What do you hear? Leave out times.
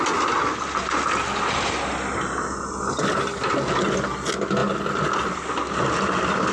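Caterpillar hydraulic excavator's diesel engine running steadily under load, with stones clattering and scraping against its steel bucket again and again as it digs through and sorts rock.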